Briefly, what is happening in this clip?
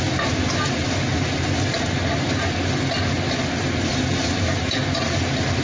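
Minced garlic sizzling in oil in a nonstick frying pan, stirred with a fork that clicks against the pan now and then, over a steady low hum.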